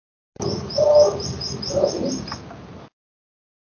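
A bird chirping in a quick run of about eight short high notes, roughly five a second, with fainter lower sounds beneath. The sound cuts in suddenly under a second in and cuts off just after three seconds.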